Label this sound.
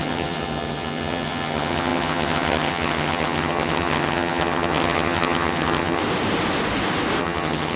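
surf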